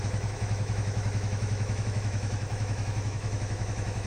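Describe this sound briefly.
Yamaha FZ25's single-cylinder engine idling steadily.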